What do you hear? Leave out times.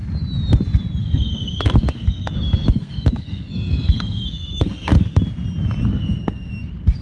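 Fireworks display: aerial shells bursting in quick succession, a steady stream of sharp bangs over a low rumble.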